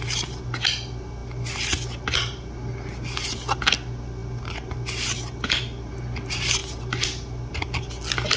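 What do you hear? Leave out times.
Trading cards being handled: cards slid off a stack in the hand and set down on a playmat.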